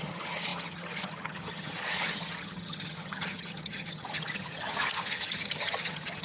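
Shallow water splashing and trickling at a pebbly shoreline as a dog wades in it. A run of small splashes and clicks comes about four and a half seconds in.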